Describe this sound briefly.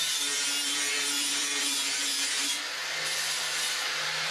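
Corded handheld power tool cutting sheet metal.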